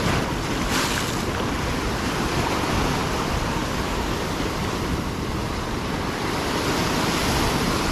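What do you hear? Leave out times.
Ocean surf breaking and washing over rock ledges, with wind buffeting the microphone.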